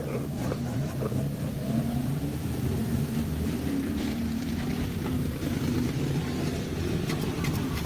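Several small junior banger race cars' engines running and revving together as they race through standing water, with a steady mix of engine notes. A few sharp clicks come near the end.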